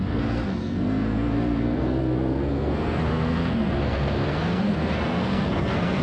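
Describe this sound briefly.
Honda CRF250R four-stroke single-cylinder motocross engine under hard riding, heard from on the bike. Its pitch keeps climbing as the throttle is opened and dropping back as it is closed.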